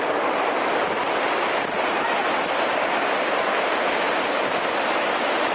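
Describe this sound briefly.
Shallow mountain river rushing over boulders in rapids: a steady, loud hiss of white water that holds unchanged throughout.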